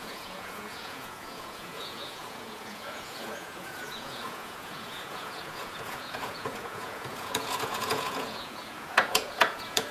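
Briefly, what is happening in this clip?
Metallic clicks and clinks from a hand tool and screws as the two long screws holding a car starter motor's field housing are undone and pulled out.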